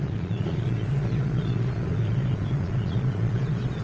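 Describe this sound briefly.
Sakpattana KM-D 4.1 rice combine harvester running steadily under load while cutting and threshing rice, its turbocharged diesel engine holding an even pitch. Birds chirp faintly over the machine.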